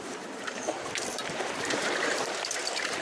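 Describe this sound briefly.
Seawater sloshing and lapping among volcanic rocks.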